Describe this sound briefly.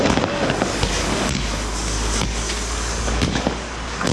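Fireworks going off.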